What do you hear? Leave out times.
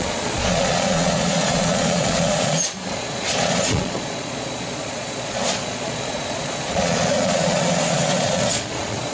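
Canister vacuum cleaner running.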